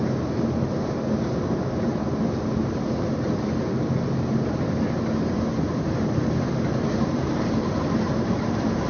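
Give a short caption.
Class 20 diesel locomotive running beside coaches at a platform.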